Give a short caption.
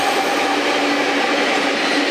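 Nickel Plate Road 765, a 2-8-4 Berkshire steam locomotive, approaches with its train and grows louder.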